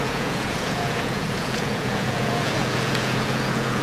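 Steady low hum like a distant motor, under an even wash of wind noise on the microphone.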